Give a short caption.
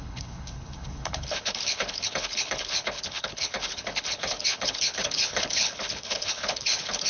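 Hedgehogs' small feet pattering on a wooden plank floor.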